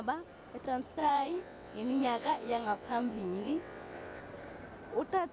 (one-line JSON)
{"title": "Park Station, Johannesburg, South Africa - my father gave me the name Rolihlahla…", "date": "2006-03-06 11:40:00", "description": "clipping from the original recordings for what became the radio piece LONG WALK abridged", "latitude": "-26.20", "longitude": "28.04", "altitude": "1749", "timezone": "Africa/Johannesburg"}